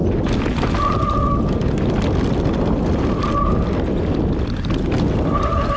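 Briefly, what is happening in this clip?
Heavy wind buffeting on the microphone over the steady rumble of riding fast down a dirt trail.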